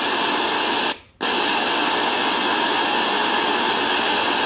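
Portable mini Bluetooth speaker in FM radio mode giving out loud, steady untuned radio static. The hiss cuts out briefly about a second in, then comes back.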